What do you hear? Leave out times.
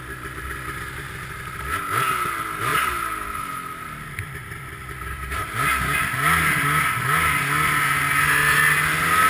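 Ski-Doo snowmobile's 800R two-stroke twin engine under way.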